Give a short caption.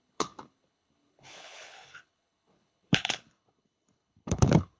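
Handling noise of a phone camera being picked up and moved: a knock, a short rustle.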